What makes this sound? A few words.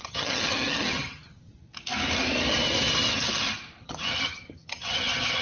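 RC toy truck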